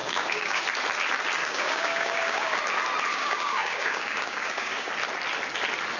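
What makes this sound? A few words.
audience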